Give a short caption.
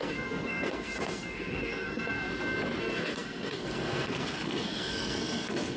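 Bilevel commuter train passing close by at speed, its wheels clacking over the rails.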